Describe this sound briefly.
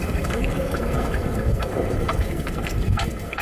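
Used engine oil pouring in a steady stream from a tractor's oil pan into a metal drain basin. A few sharp clicks and knocks are heard later on.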